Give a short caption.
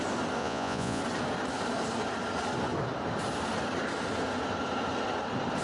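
Automatic motor-oil filling and capping line running: chain conveyors carrying plastic oil bottles, with a steady dense mechanical clatter.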